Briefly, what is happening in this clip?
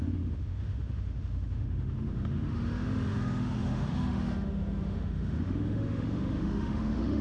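ATV engine running continuously while riding, its revs rising and falling several times as the throttle is worked.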